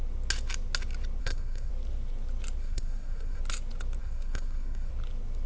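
Screwdriver working the brass terminal screw of a commercial-grade electrical outlet, clamping a wire under the screw's pressure plate: a handful of sharp, scattered metal clicks, several close together about half a second in, over a steady low hum.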